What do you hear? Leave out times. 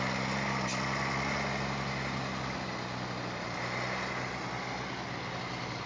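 LIAZ truck's diesel engine running as the truck drives over rough dirt ground.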